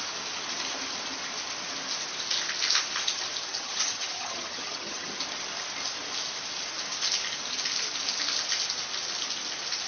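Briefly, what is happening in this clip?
Steady rain: a dense hiss of many fine drop ticks that swells and eases slightly at times.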